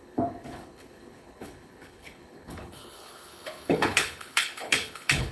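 Cookware and utensils knocking and clattering: a few light knocks, then a quick run of about six sharp clacks between about four and five and a half seconds in. A faint steady hiss starts about three seconds in.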